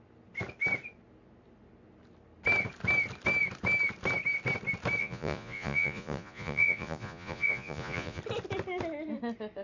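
A light-up plastic toy whistle blown in short high-pitched toots on one steady note. Two quick toots come about half a second in, then a rapid run of about a dozen toots for about five seconds.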